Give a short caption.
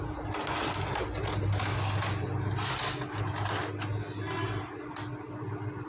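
Cardboard box and clear plastic inner tray being handled: rustling, scraping and clicking.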